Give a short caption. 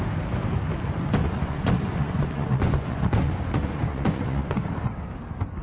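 Fireworks going off without a break: a dense run of booms and crackling, with sharp crackles scattered all through.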